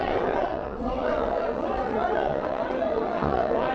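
Indistinct chatter of several people talking at once, with overlapping voices that never break off.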